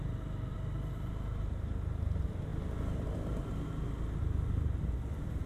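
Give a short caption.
Honda Verza 150 motorcycle being ridden, its single-cylinder engine running steadily under a heavy low rumble, with no sharp revving.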